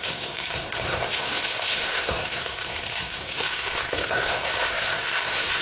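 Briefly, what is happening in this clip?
Fenugreek dosa sizzling in oil on a hot nonstick skillet, with sharp scrapes and taps of a spatula as it is lifted off.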